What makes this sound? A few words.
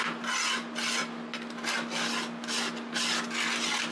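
scraper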